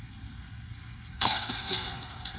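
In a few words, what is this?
disc golf basket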